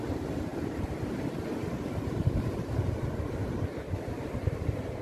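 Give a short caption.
Ocean surf breaking and washing over rocks as a steady rush, with wind noise on the microphone.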